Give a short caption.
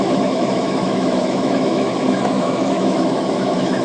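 Steady hum of a small motor.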